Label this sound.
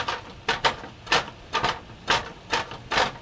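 spatula on pan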